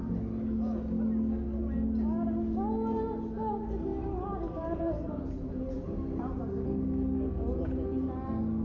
Girl Singer, HIgh Street, Worcester, UK
Street sounds then a girl singer on the other side of the road performs over conversations and other random noise. Another experiment with long recordings.
MixPre 6 II with 2 Sennheiser MKH 8020s.